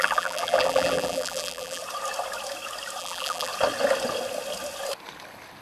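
Underwater water noise picked up by a submerged camera: gurgling and bubbling with a few short squeaky glides. About five seconds in it cuts to a much quieter, thin hiss.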